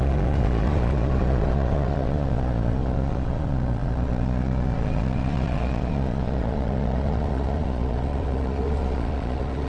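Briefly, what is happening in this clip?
Bobcat A300 skid-steer loader's diesel engine running steadily as it works loading logs.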